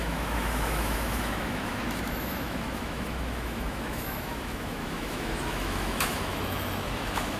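Steady city street ambience: a low traffic rumble and hum, with a couple of faint clicks in the second half.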